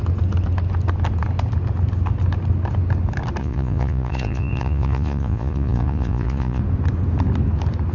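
Fork stirring biscuit mix and water inside a plastic pouch: a run of quick, irregular clicks and crinkles as the tines hit the bag. A steady low hum runs underneath.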